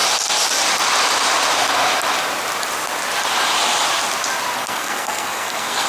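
Steady rushing hiss of water from a tidal bore's breaking front moving up the river, swelling and easing slightly, with a few sharp clicks scattered through it.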